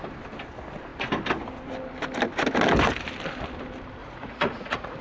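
A crumpled body panel of a crash-damaged car being wrenched loose and handled: a few sharp cracks and clicks, then a loud scraping, rattling crash about three seconds in, followed by a few lighter knocks.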